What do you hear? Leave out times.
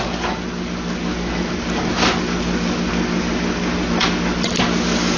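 Wooden spatula cutting and scraping through baked bread stuffing in a metal baking pan, giving a few scattered knocks and scrapes.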